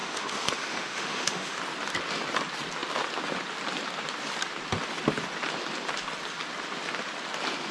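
Steady rain pattering on jungle foliage, with scattered clicks and a few knocks from split-bamboo strips and hands against the tree trunk during a climb.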